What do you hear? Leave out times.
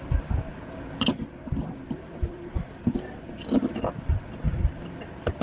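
Small plastic model-kit parts being handled and pressed together: irregular soft knocks and rubbing.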